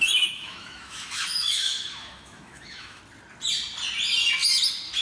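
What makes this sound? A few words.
parrot chick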